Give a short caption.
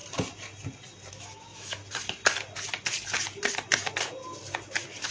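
A tarot deck being shuffled by hand: an irregular run of quick, light card flicks and snaps.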